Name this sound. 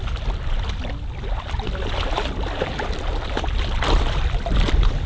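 dog splashing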